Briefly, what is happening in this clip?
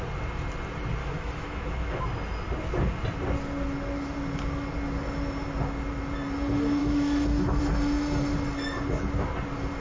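SEPTA Regional Rail electric commuter train heard from inside the passenger car while running, a steady rumble of wheels on track.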